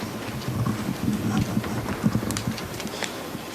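Footsteps of dress shoes on cobblestones, irregular steps, fading toward the end.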